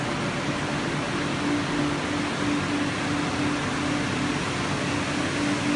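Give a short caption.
Conveyorised photo-etching machine running: a steady rushing noise from its pumps and etch modules with a constant hum underneath.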